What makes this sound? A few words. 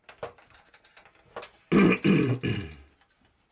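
screwdriver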